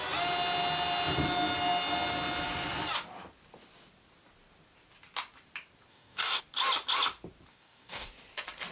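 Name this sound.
drill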